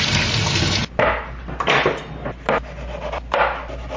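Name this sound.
faucet, knife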